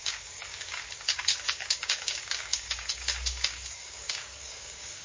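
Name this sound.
spray can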